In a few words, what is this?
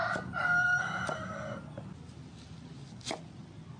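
knife chopping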